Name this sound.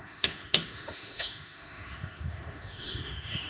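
hammer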